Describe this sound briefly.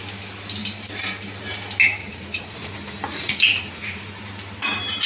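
Perforated metal skimmer clinking and scraping against a metal kadai and a plate as fried fritters are lifted out of the oil, in scattered light taps.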